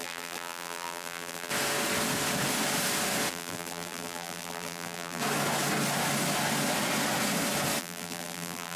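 Ruris Pro Power Jet 1900 pressure washer running steadily, its induction motor and pump humming under the hiss of the water jet from the metal lance.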